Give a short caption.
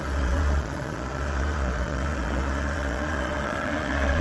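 Komatsu hydraulic excavator's diesel engine running while it dumps concrete rubble into a steel dump-truck bed.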